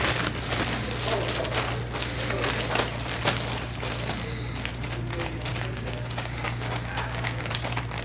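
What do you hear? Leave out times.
Clear plastic bag crinkling and rustling as a bagged sports jersey is handled, in dense irregular crackles.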